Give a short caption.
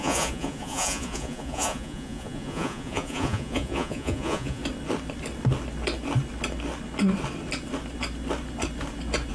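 Close-miked biting and chewing of a flaky twisted pastry: crisp crunches and crackles of the crust at irregular intervals, with a few louder crunching bites scattered through.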